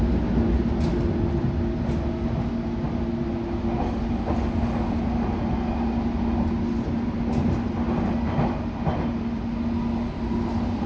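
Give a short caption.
London Underground District line train running at speed, heard from inside the carriage: a steady low rumble under a constant motor hum, with scattered clicks of the wheels over rail joints and points.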